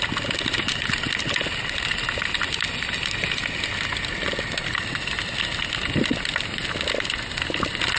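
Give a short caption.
Underwater reef crackle: a dense, irregular stream of sharp clicks and pops, the sound typical of snapping shrimp, with a few low muffled thumps here and there.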